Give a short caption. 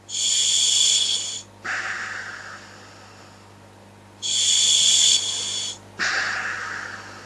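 Breathing through a scuba regulator fitted to a hooded gas mask. Each breath is a loud rush of air with a whistling edge as the regulator delivers.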